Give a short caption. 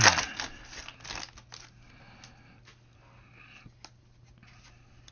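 Foil trading-card pack being torn open.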